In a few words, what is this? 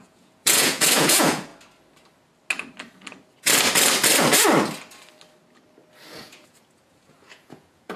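impact wrench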